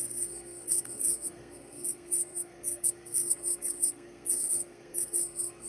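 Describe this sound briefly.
Northern cardinal nestlings begging at the nest.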